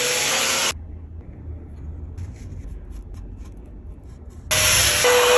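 Handheld electric grinder with an abrasive disc sanding alligator juniper wood: a loud, hissing abrasion. It cuts off abruptly about half a second in, leaving near silence for almost four seconds, then starts again near the end with its pitch dipping and rising.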